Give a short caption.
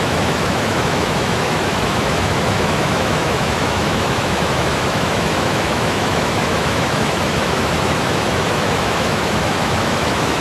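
River waterfall and cascades rushing steadily in white water over rock ledges.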